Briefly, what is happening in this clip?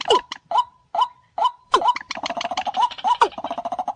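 Bird-lure recording of paddy-field rails calling.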